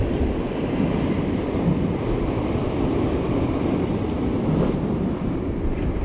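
Surf washing and breaking against concrete tetrapods, a steady rushing noise, mixed with wind buffeting the microphone.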